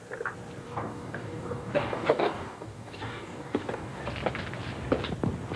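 Irregular knocks and clicks: a desk telephone handset being hung up and footsteps on a hard office floor.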